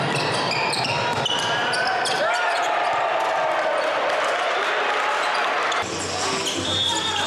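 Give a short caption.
Live game sound in a basketball gym: a ball dribbling and bouncing on the hardwood, short high shoe squeaks, and indistinct shouting from players and spectators, echoing in the large hall.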